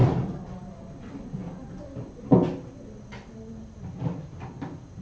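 Two loud knocks about two and a half seconds apart, with lighter taps and clicks between and after them.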